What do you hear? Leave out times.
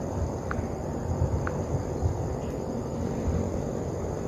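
Low, continuous rumble of distant thunder from the Taal Volcano eruption's lightning-laced ash plume, under a steady high trill of crickets.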